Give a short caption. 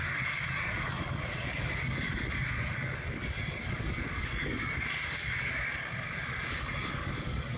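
ATR 72-600 turboprop airliner taxiing, its twin Pratt & Whitney PW127M engines and propellers running at low power in a steady droning hiss.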